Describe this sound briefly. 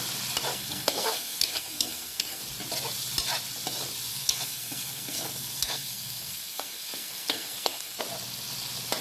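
Sliced onion, tomato and garlic sizzling in hot oil in a wok while a metal spatula stirs them, scraping and clinking against the pan many times. A steady low hum runs underneath.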